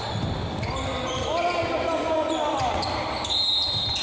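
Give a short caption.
Handball game in a sports hall: players shouting and calling to each other over the ball bouncing on the court floor, all echoing in the large hall.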